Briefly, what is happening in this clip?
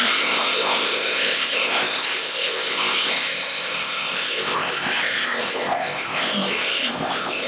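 Several 1/5-scale RC off-road trucks' small two-stroke gasoline engines racing together, their overlapping revs rising and falling in pitch as they accelerate and brake around the track.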